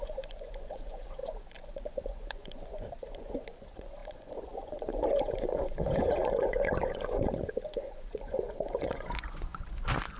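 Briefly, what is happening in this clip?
Muffled underwater water noise heard through a camera's waterproof housing: gurgling and sloshing with scattered small knocks.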